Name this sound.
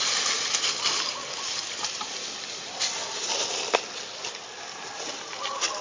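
leaves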